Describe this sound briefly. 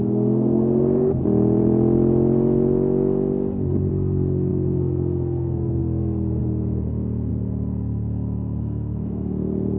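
KTM 1290 Super Adventure S V-twin engine through an aftermarket Wings exhaust, heard from the rider's seat while riding. The note holds fairly steady with small shifts in pitch.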